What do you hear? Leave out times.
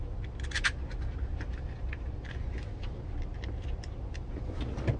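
Small screws and plastic parts being handled and fitted by hand during assembly of an RC crawler transmission: scattered light clicks and metallic clinks with some scraping, over a low steady hum.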